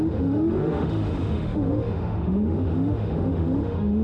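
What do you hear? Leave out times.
Ford Mustang RTR drift car's supercharged Boss 302 5.0 V8 revving hard over and over while being drifted, its pitch climbing and dropping in quick repeated surges.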